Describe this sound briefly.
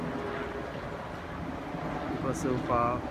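Outdoor ambience: a steady low rumble.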